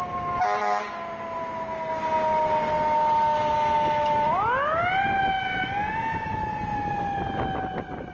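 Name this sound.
fire truck siren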